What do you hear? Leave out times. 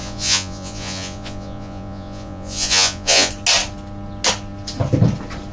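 Adhesive tape being pulled off the roll and pressed down by hand.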